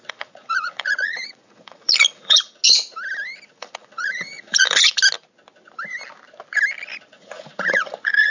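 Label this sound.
lovebird chicks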